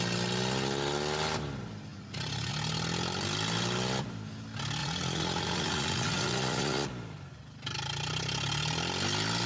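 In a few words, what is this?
tractor engine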